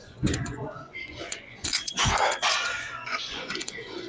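Pair of dumbbells being picked up and brought onto the knees for an incline press: light knocks, then a sharp metal clack about two seconds in and a dull thud just after.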